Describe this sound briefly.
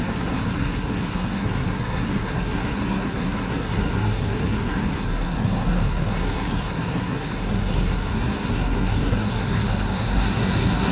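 CFR Siemens Desiro diesel multiple unit's engine idling steadily at a halt.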